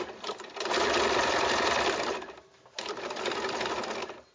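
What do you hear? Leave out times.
Bernina 440 QE electric sewing machine stitching through a thick coiled fabric rope.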